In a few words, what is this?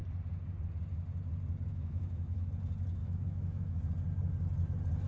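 truck engine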